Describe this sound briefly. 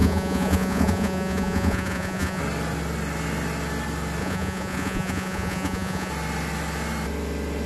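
Tractor engine running steadily, heard from the operator's seat.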